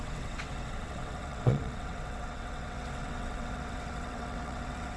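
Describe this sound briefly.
Bobcat T66 compact track loader's diesel engine running steadily.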